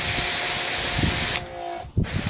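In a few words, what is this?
water spray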